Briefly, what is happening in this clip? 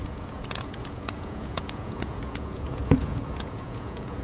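Hand embroidery: a needle pierced through fabric stretched taut in a wooden hoop and floss drawn through, giving soft ticks, taps and rustles.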